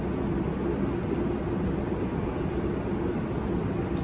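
Steady room noise: an even hiss with a low hum beneath it, and no distinct sounds.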